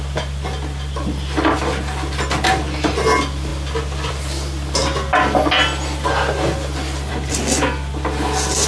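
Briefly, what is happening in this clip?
Handling noise of an old sewing-machine drive belt being unhooked from the motor pulley and pulled up through the bench slot: scattered light knocks, taps and rubbing.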